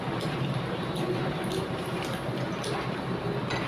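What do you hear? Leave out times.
A hand mixing rice and curry on a ceramic plate, with a string of light clicks and clinks of fingers against the plate at irregular intervals, over a steady background noise.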